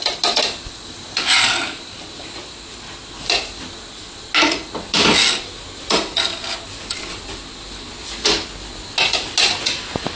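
Spatula scraping and knocking against a frying pan and tapping on a plastic food-chopper bowl while cooked bell peppers are scooped across: an irregular string of sharp clacks and short scrapes, loudest around the middle.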